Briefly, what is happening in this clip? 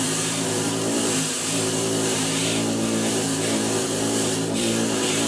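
5-inch Harbor Freight bench grinder running, its motor humming steadily, as a head bolt's threads are held against the spinning nylon bristle wheel to scrub off thread sealant.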